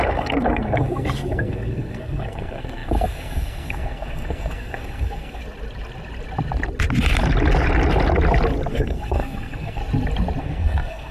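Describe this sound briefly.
A scuba diver's exhaled bubbles from the regulator, heard underwater, rushing and gurgling past the microphone.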